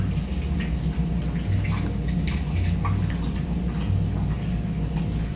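Dog eating, wet smacking and chewing clicks at irregular intervals over a steady low hum.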